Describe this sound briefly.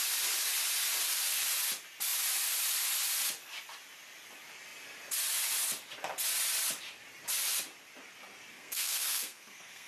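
Compressed-air gravity-feed paint spray gun spraying in repeated trigger-pull bursts of hiss, about twenty in all.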